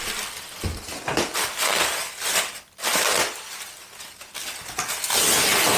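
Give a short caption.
A cardboard box being worked loose and lifted out of a larger shipping carton: cardboard scraping and rustling against plastic packing wrap in irregular bursts.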